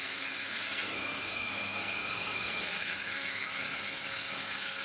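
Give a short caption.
Handheld electric rotary engraving tool running with a high steady whine, its small bit grinding a frosted design into a glass tumbler.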